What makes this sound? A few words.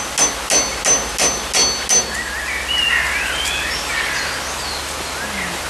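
metal clang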